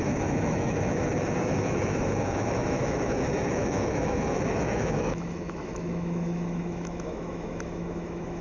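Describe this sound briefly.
Steady running noise of a vehicle, with scattered clicks and knocks.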